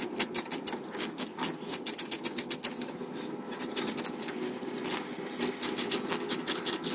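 Quarter-inch-drive ratchet with an extension and a 5/16-inch socket clicking in quick runs as it tightens a worm-gear hose clamp on a radiator hose. There are two runs of clicks, with a brief pause between them.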